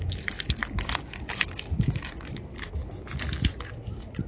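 Cats eating food, with irregular small clicks and crunches of chewing.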